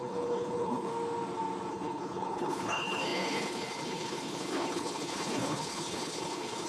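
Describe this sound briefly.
Running sound heard inside a Fukuoka City Subway 1000N series car underway: steady wheel-on-rail rumble under steady whining tones from the train, with a few clicks over the rail.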